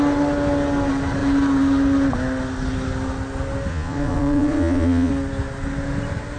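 Skywing 55-inch Edge RC aerobatic plane's motor and propeller running as a steady buzzing tone. Its pitch dips briefly about two and three and a half seconds in as the throttle is worked, then falls away near the end as the throttle comes back.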